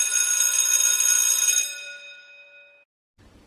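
School bell ringing for about two seconds, then its ring dies away over the next second or so, signalling the start of lunch.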